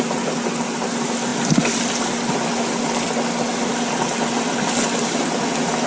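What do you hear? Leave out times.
Breaded gafftopsail catfish pieces frying in an electric deep fryer: hot oil sizzling and bubbling steadily, with a few soft knocks as pieces go in.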